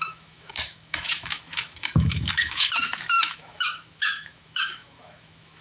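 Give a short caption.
A squeaky dog toy being chomped by a corgi, squeaking rapidly in clusters of short high squeaks, with a few dull thumps on the hardwood floor.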